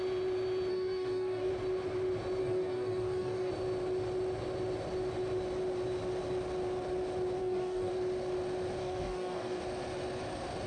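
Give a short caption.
Jet engines of a widebody airliner taxiing, a steady low hum with a high whine over a broad rush of engine noise.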